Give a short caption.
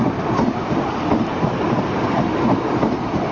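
Electric multiple-unit commuter train running slowly past, its wheels clattering over rail joints and pointwork.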